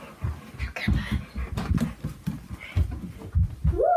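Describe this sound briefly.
Irregular thumps and rustling from a handheld camera being carried quickly.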